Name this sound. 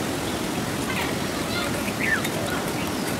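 bird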